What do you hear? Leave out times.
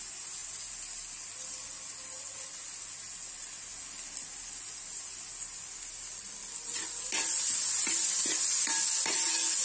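Sliced onions frying in oil in a metal pan, sizzling steadily while a steel spatula stirs them, scraping and clinking against the pan now and then.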